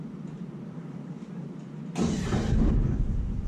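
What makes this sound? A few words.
lathe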